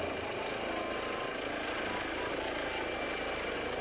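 Toy helicopter making its helicopter sound: a steady clatter with a thin high whine over it.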